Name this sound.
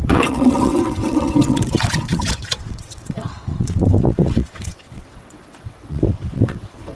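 toilet flush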